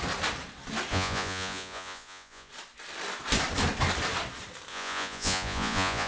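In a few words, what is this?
footsteps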